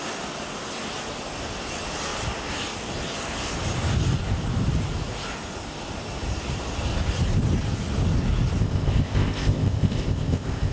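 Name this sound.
jet airliner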